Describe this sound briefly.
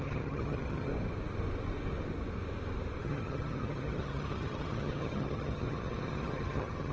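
Kawasaki Versys 650's parallel-twin engine running steadily as the motorcycle rides along a city street, mixed with a steady rush of wind and road noise.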